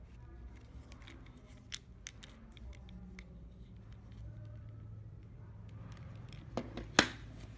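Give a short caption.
A round plastic split-shot dispenser being handled and its lid turned to free a lead shot: soft rubbing with scattered sharp clicks.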